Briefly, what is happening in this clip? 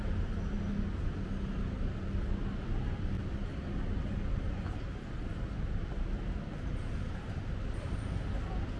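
Street traffic: a steady low hum of passing and idling vehicle engines, with faint voices mixed in.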